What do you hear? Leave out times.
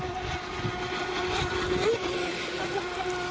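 Electric RC speedboat with a 1620 KV 36 mm brushless motor on a 4S battery, running at speed across the water: a steady, high motor whine that wavers slightly as the boat turns, with a hiss that swells several times.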